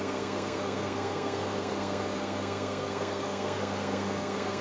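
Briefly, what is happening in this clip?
Steady hum of running industrial machinery: a constant low drone with a few unchanging tones, no change in speed or load.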